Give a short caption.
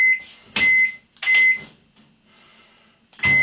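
Microwave oven being loaded and started: knocks and clatter as the dish goes in, three short keypad beeps.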